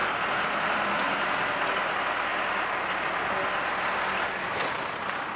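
A heavy engine running steadily with an even mechanical rumble.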